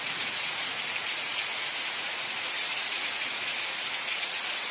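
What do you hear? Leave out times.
Steady rain falling on garden foliage and surfaces, an even, unbroken hiss of drops.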